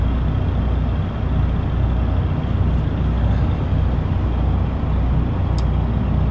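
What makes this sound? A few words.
machine hum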